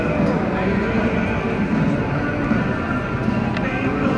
Calçadão de Londrina: Vendedora informal: hippie - Vendedora informal: hippie / informal salesman: hippie
Panorama sonoro: um pequeno aparelho de som instalado em uma barraquinha de uma vendedora informal (hippie) no meio do Calçadão em um sábado à tarde. Ele emitia músicas do estilo rock’n roll brasileiro típico da década de 1970. Sobrepunham-se a elas músicas evangélica e pregação religiosa proveniente da ação de evangelizadores localizados em outra quadra do Calçadão.
Sound panorama: a small stereo set up in a stall of an informal salesperson (hippie) in the middle of the Boardwalk on a Saturday afternoon. He emitted songs of the typical Brazilian rock'n roll style of the 1970s. They were overlaid with gospel songs and religious preaching from the action of evangelizers located in another block of the Boardwalk.